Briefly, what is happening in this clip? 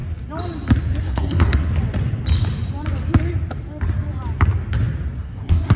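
Basketballs bouncing on a hardwood gym floor and smacking into hands as they are passed and caught.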